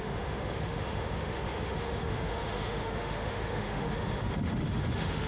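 Pair of 81 class diesel-electric locomotives (8129 and 8143) running as they approach, a steady engine rumble with a faint steady whine above it, and a brief louder low thump about four and a half seconds in.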